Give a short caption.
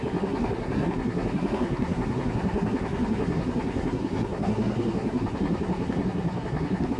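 A ferry boat's engine running steadily while the boat is underway, a loud, even drone.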